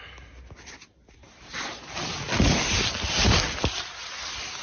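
Scratchy rustling of tent fabric, then from about two seconds in strong wind gusts buffeting the microphone, with a few heavy thumps.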